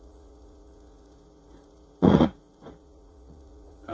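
Steady low electrical mains hum. About two seconds in, a single short, loud burst of noise cuts through it, and a brief vocal sound comes near the end.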